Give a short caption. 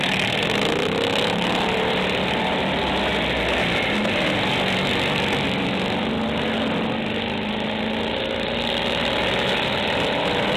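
Several racing riding lawn mowers' small engines running hard around a dirt track. The overlapping engine notes rise and fall as the mowers accelerate, corner and pass.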